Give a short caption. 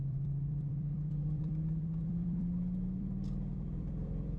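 Lamborghini engine heard from inside the cabin while driving, its pitch rising and falling several times as the car speeds up and eases off, over a steady low road rumble.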